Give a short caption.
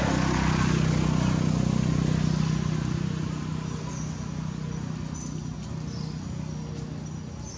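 Engine of a motor vehicle running nearby.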